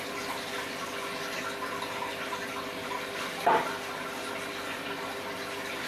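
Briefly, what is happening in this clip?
Aquarium filter running: a steady hum with water trickling.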